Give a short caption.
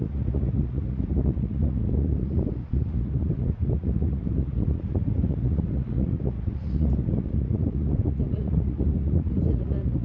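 Steady low rumble of wind noise buffeting the microphone, fluttering unevenly throughout.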